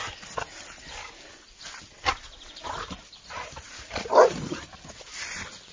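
Two American bulldogs playing rough over a rubber tyre toy: scattered short dog sounds and scuffling, with one loud, short outburst from a dog, falling in pitch, about four and a half seconds in.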